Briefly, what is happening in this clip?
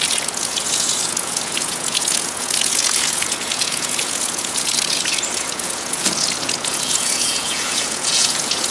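Water from a garden hose spraying and splashing, a steady hiss with irregular drips and small splashes.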